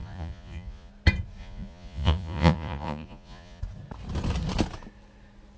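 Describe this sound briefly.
Scattered knocks and clunks of an RV toilet being carried and handled, with footsteps.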